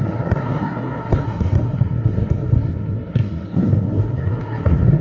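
Volleyballs being hit and bouncing on a gym floor: a string of sharp smacks, several close together about a second in and single ones later, echoing in a large hall.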